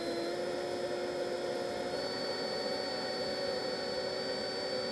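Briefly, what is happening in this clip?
Twin electric ducted fans of a Freewing F-22 RC jet, heard from a camera on board: a steady whine over rushing air.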